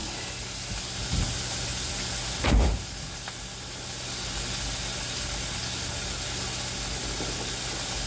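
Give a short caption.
A steady hiss runs throughout, broken by knocks and clatter of kitchen things being handled.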